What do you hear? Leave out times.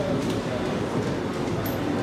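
ITK elevator car running in its shaft: a steady rumble and rattle with a few faint clicks, in an elevator the rider says seems to have some troubles.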